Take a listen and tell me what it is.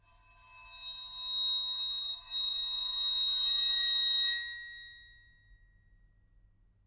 Sound effects > Other
Bowing metal newspaper holder with cello bow 4
scary, atmospheric, effect, fx, metal, eerie, bow, horror